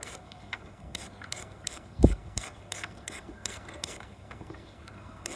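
Y-shaped vegetable peeler shaving thin strips off a raw carrot: a run of short scraping strokes, about two or three a second, with one dull thump a little under two and a half seconds in.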